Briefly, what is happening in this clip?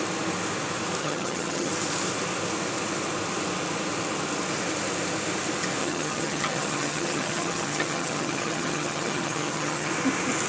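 Pork neck slices sizzling on a wire grill rack over the burner, under a steady hum and rush, with a few faint pops.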